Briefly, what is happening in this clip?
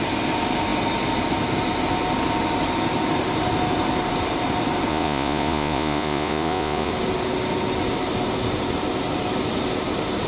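Diesel trains idling at the platforms: a steady mechanical drone with a few constant tones, unchanging throughout.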